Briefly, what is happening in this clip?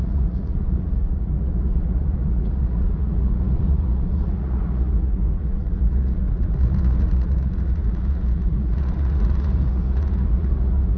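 Steady low rumble of a car being driven on a paved road, engine and tyre noise together, with faint light clicks now and then.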